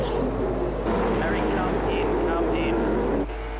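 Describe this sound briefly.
V8 Supercar race engines revving and passing, their pitch rising and falling again and again.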